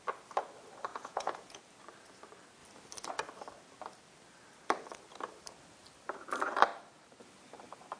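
Fingers peeling and picking the electrical tape wrapped around a wiring harness, giving scattered small crackles, clicks and rustles, with a slightly longer rustle about six seconds in.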